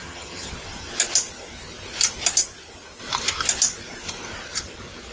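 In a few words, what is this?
computer keyboard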